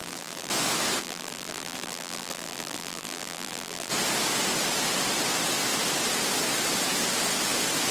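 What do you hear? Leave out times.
Ouzoud waterfall: the steady, loud rush of falling water, an even hiss that never lets up.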